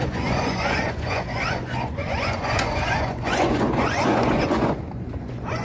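Plastic ride-on toy motorbike rattling and clicking as it is handled and rolled, with many short clicks and scattered short chirping glides over it.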